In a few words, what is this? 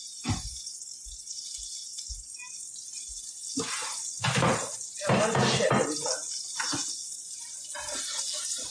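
water tap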